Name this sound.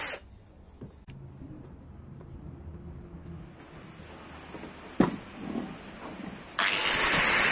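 angle grinder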